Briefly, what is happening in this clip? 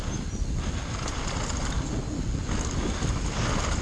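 Wind buffeting the microphone of a bike-mounted or rider-worn camera at speed down a dirt trail, mixed with tyres rolling on dirt and scattered rattles of the mountain bike over bumps.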